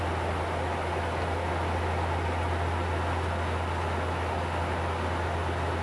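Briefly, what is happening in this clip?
Cockpit noise of a Bombardier Q400 turboprop airliner in cruise: a steady low propeller drone under an even rush of air.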